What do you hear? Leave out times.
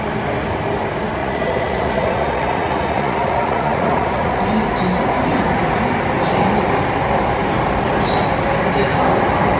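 Alstom Metropolis C830C metro train heard from inside the car as it pulls away and accelerates.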